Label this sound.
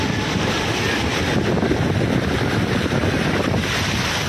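wind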